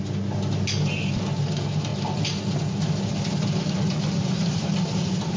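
Stainless steel potato peeling machine running with a steady motor hum and a wash of water from a hose. Potatoes are poured into its steel hopper with a few sharp knocks.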